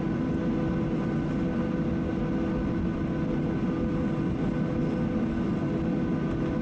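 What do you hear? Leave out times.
Cabin noise of a Boeing 737-800 taxiing, heard from inside the cabin: its CFM56-7B jet engines idling with a steady hum of several held tones over a low rumble.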